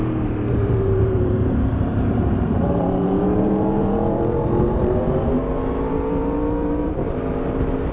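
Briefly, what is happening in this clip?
Motorcycle engine under way, speeding up and backing off over and over so its pitch climbs and drops.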